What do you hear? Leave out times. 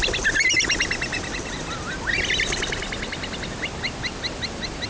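Himalayan snowcock calling.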